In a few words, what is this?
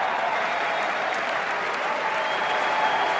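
crowd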